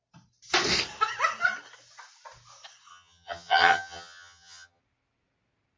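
People laughing in two loud bursts, one about a second in and another about three and a half seconds in, then trailing off.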